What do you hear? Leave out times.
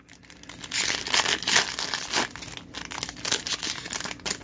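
Foil wrapper of an Upper Deck Champs hockey card pack being torn open and crinkled by hand.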